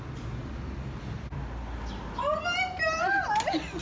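A low, steady rumble on the microphone, then a little past halfway a high-pitched voice calling out in sliding, squealing glides that runs on to the end.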